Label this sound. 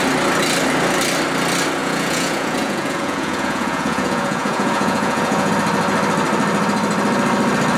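small engine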